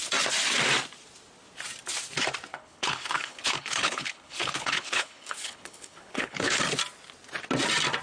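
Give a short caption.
A metal shovel blade scraping and chipping crusty ice off wooden deck boards.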